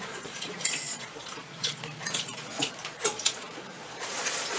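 Eating sounds: metal forks clicking and scraping on steel plates, with noodles being slurped and chewed between the clicks.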